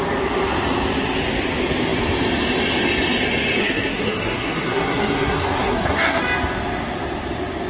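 VR CAF Sm4 electric multiple unit running past along the platform: a steady rumble of wheels on rail with motor and air noise, with a high squeal rising out of it in the middle and another short high squeal about six and a half seconds in.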